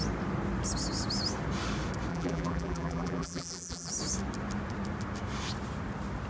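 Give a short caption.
Small birds chirping in three short bursts over a steady low street hum.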